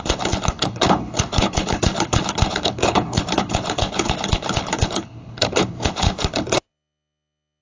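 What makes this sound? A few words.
typewriter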